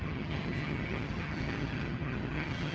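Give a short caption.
Union Pacific freight train's cars rolling past in a steady rumble of wheels on rail, with clickety-clack from the rail joints.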